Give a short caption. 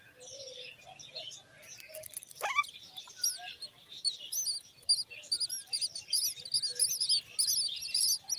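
Myna nestlings begging for food as the parent feeds them: a faint, rapid run of thin, high-pitched chirps repeated over and over.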